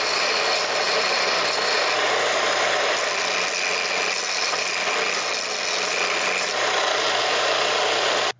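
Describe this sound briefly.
Bench belt-and-disc sander running steadily over its motor hum, growing harsher in three stretches as an engine connecting rod is pressed to the abrasive belt to take off weight for balancing.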